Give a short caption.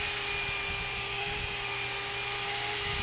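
Cordless rotary polisher running steadily at a constant pitch while buffing stains out of window glass.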